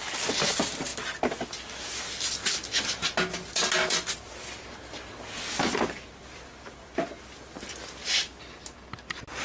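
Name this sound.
tool handling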